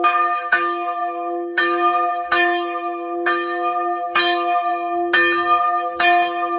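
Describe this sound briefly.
Swinging church bell tuned to d2 (130 kg, cast in 1772 by Carl Jacob Linderberg) ringing to call the congregation to service. A short low rumble comes as it begins to swing.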